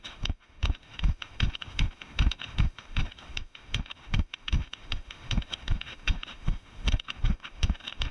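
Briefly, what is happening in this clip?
Running footsteps on grass.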